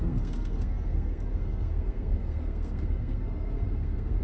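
Steady low rumble inside a minivan's cabin, with a few faint clicks from eating a burger.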